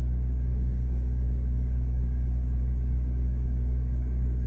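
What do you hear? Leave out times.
Steady, loud drone of a turboprop airliner's engines and propellers heard inside the passenger cabin in cruise, a deep even hum that does not change.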